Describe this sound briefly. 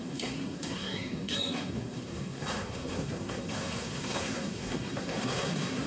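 Eating sounds: chewing, with scattered light clicks and scrapes of a knife and fork on a plate as duck meat is cut and pulled apart.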